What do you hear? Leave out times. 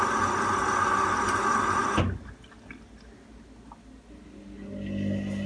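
Hoover front-loading washing machine on its spin cycle, the drum spinning with a steady whirring whine.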